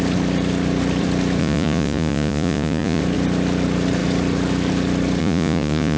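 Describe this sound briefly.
Long-tail boat engine running at a steady, unchanging speed: a constant drone.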